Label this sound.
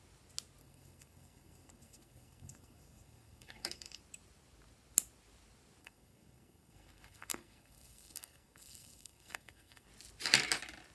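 scissors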